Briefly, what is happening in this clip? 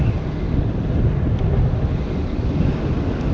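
Wind rushing over the helmet camera's microphone in paraglider flight: a steady, heavy noise of airflow.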